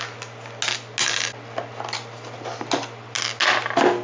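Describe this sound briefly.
Clicks, knocks and clinks as the plastic housing of an air-conditioning evaporator is pried apart with pliers, and metal spring clips are pulled off and dropped on a table.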